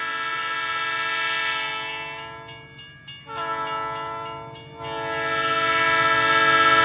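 A train sounding a long horn, a chord of several held tones over a light rhythmic clatter. The horn dips and breaks off about three seconds in, then sounds again and grows louder near the end.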